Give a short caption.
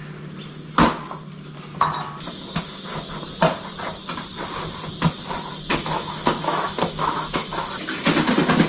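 Mountain bike tyre being worked onto its rim by hand.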